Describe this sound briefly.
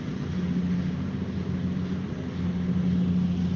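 Kubota DC-105X combine harvester's diesel engine running steadily: a continuous low drone that swells slightly a couple of times.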